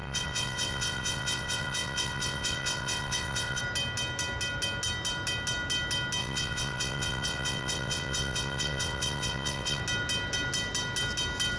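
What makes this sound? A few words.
crossing bell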